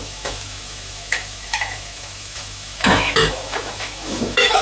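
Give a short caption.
Kitchen clatter of a jar and a metal spoon: scattered knocks and clinks as spoonfuls of homemade fried tomato are scooped and tapped into a clay cazuela.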